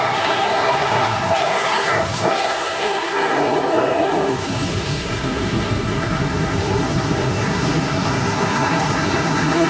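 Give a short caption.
A freight locomotive's multi-note air horn sounds a short blast.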